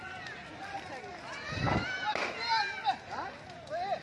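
Several people talking at once in the background, their voices overlapping without clear words. There is a short low thump just before the middle.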